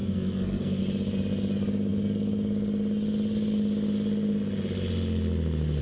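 Straight-piped John Deere 8530's six-cylinder diesel running hard under full load on a tractor pull, holding a steady pitch, then sagging in pitch and dipping briefly near the end.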